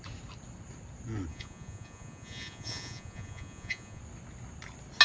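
Someone eating noodles from a bowl with a metal fork: a short falling 'mm' from the voice about a second in, a soft slurp around the middle, and near the end one sharp clink of the fork against the ceramic bowl.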